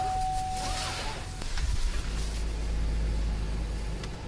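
Chevrolet Silverado pickup heard from inside the cab with its engine running; a knock about one and a half seconds in, and then a low rumble swells and holds. A steady high single tone sounds at the start and stops about a second in.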